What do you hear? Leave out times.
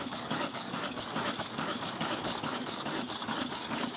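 Old horizontal single-cylinder stationary diesel engine with a heavy flywheel running steadily under belt load, a rapid, even mechanical clatter.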